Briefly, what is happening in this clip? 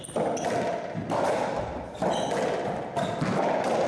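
Racquetball rally.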